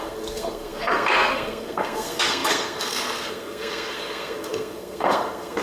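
Dishes and cutlery clinking and clattering: a handful of separate knocks and rattles spread over several seconds, as plates and utensils are handled and set down.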